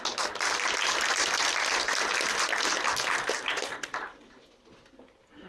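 Audience applauding: many hands clapping in a hall, which starts just after the beginning and dies away about four seconds in.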